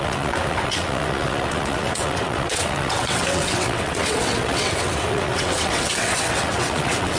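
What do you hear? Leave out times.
Hands handling cardboard packaging, a paper leaflet and a plastic charging cable: scattered light clicks, taps and paper rustles.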